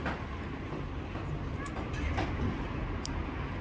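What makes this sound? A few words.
outdoor rumble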